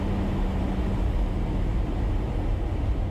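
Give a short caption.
Car driving on a highway, heard from inside the cabin: a steady engine hum over road rumble.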